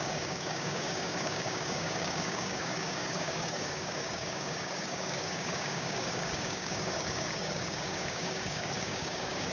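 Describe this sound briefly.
Aerated koi pond water bubbling and churning at the surface, a steady rushing splash, with a steady hum underneath.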